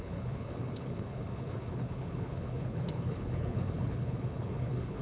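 Car driving, heard from inside the cabin: a steady low rumble of engine and road noise, with a few faint clicks.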